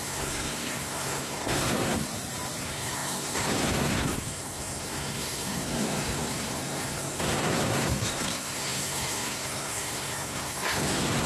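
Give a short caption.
Han's Laser P6018D tube laser cutting machine cutting a hollow tube.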